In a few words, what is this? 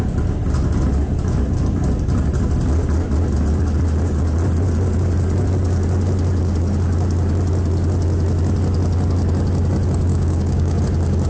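car engine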